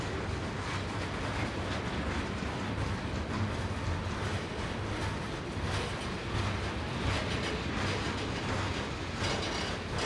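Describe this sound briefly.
Norfolk Southern freight train's cars rolling past close by, a steady rumble of wheels on rail with repeated clickety-clack clicks as the wheels pass over the rail joints.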